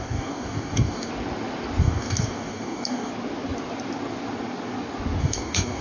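About six sharp, scattered clicks, the loudest two close together near the end, with soft low knocks as of handling, over a steady low hum.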